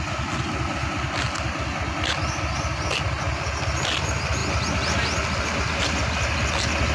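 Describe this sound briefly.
An engine idling steadily.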